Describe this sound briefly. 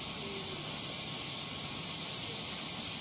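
Steady high-pitched hiss, with faint distant voices murmuring underneath.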